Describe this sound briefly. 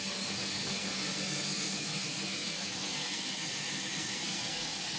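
Belt grinder running, a steady hiss over a motor hum, as a 440C steel knife blade is ground against the abrasive belt.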